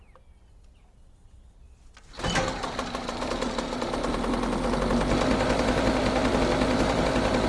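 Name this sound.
outboard motor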